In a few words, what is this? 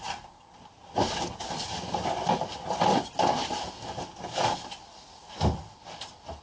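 knocking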